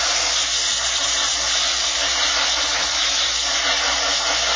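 Compressed air from an air-compressor blow gun hissing steadily as it blasts dust out of a computer power supply's rear fan.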